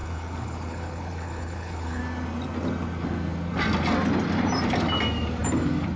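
The diesel engine of a 1987 Komatsu PC200-3 crawler excavator runs steadily as the operator works the boom and bucket, with a tone coming and going above the engine. About three and a half seconds in, loud irregular metallic clattering and rattling joins.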